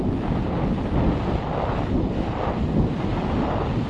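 Steady rushing wind noise on a high-altitude amateur rocket's onboard camera microphone, swelling and fading unevenly.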